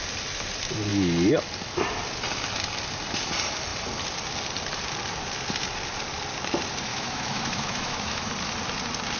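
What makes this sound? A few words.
sizzling chicken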